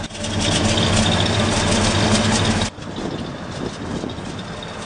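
1973 Cadillac Fleetwood Brougham's 472 cubic inch V8 idling steadily. The sound drops abruptly to a lower level about three seconds in.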